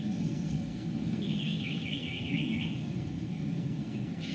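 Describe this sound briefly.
Small songbird calling outside.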